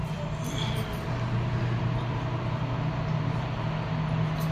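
Steady low engine hum, slowly growing louder, with a few faint scratches of tailor's chalk on cloth.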